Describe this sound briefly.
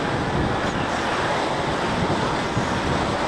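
Rushing wind over an onboard camera on a Bixler 3 RC plane gliding in to land, with the faint steady whine of its electric motor at reduced throttle.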